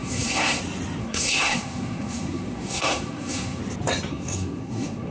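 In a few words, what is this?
spoon and bowl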